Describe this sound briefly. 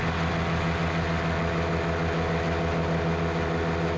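Miniplane paramotor's Top 80 single-cylinder two-stroke engine and propeller running steadily under power in flight, its pitch holding even.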